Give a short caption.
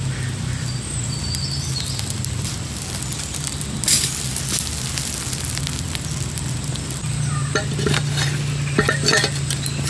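Wood campfire crackling.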